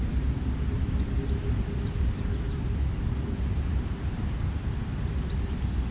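Wind rumbling on the microphone over a steady hiss, with a few faint high chirps about two seconds in and again near the end.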